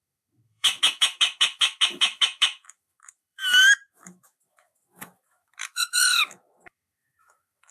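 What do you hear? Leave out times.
Rose-ringed parakeet calling in separate bursts of squawks and shrill calls.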